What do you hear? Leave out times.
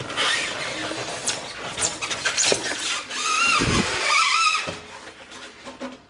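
Packaging being handled and torn open: rustling, scraping and clicking of cardboard and wrapping.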